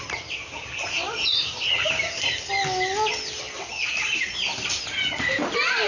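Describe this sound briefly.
Domestic hens clucking and calling in short, irregular bursts.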